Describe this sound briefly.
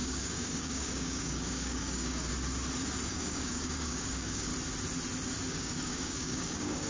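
Steady machine noise: an even hiss with a low hum underneath, unchanging throughout.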